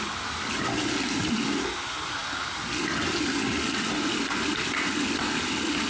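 Bathroom faucet running into a sink while cupped handfuls of water are splashed onto the face, with several sharp splashes in the second half.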